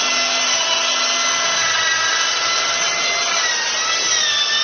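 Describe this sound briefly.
Corded electric drill with a paddle mixer stirring thinset tile mortar in a plastic bucket. The motor's whine holds steady in loudness but wavers up and down in pitch as the paddle works through the mortar.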